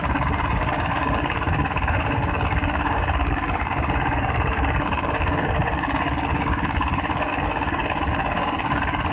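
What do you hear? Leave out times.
Small inboard diesel engine of an outrigger fishing boat running steadily under way.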